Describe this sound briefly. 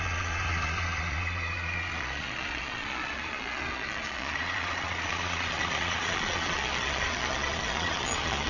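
Heavy diesel truck engine running low and steady.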